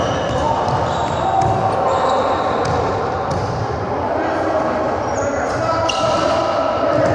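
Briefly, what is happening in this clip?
Basketballs bouncing on a hardwood gym floor, with indistinct voices and court noise echoing in a large hall.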